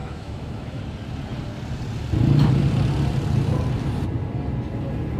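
Low engine rumble of street traffic, growing louder about two seconds in, with a single click just after.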